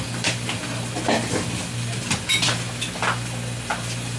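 Cooking oil heating in a metal pot, giving a few scattered small pops and crackles.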